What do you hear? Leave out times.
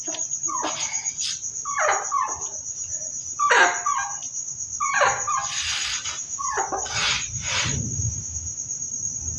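Chickens clucking in many short calls, over a steady high-pitched chirr of crickets. A few brief sharp scratchy noises come between the calls.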